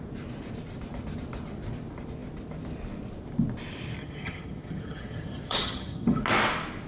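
Felt-tip markers scratching on paper, with about six sharp clicks and knocks of markers and their caps being handled and set down on a table, the loudest about six seconds in.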